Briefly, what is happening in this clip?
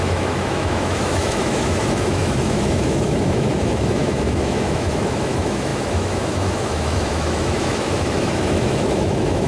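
Ocean surf breaking and washing up a sandy beach.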